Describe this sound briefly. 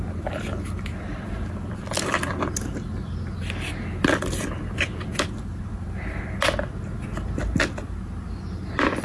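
Handling noise from the parts of a Louis Vuitton Keepall: stiff coated canvas and a leather-edged base insert with metal studs being picked up and moved about on a table. It comes as scattered sharp clicks and taps.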